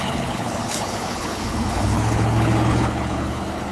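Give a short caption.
Fire engine siren, from a 2004 American LaFrance Eagle pumper, sounding two long wails that rise and fall.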